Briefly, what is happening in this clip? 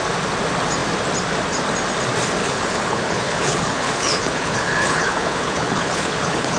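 Steady outdoor ambience.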